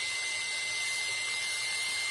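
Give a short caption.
Electric drill spinning a cordless screwdriver motor's armature while a fine needle file is held lightly against its copper commutator to true the uneven surface.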